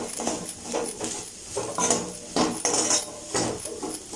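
Metal spatula scraping and knocking against a metal kadai as potato cubes are stirred and tossed, in a string of irregular strokes that are loudest around the middle.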